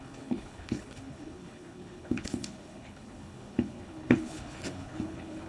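Fingers tearing and handling a fried-chicken tortilla wrap on a plate close to the microphone: scattered soft crinkles and sharp little clicks, the loudest about four seconds in.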